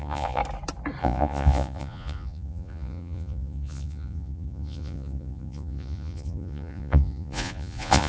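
Eating sounds: a drink sipped through a straw, then bites and chewing with small knocks and rustles from handling the food, over a low steady hum.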